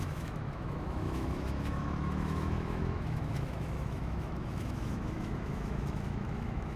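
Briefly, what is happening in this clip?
Road traffic running steadily.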